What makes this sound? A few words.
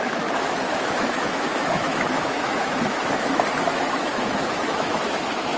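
stream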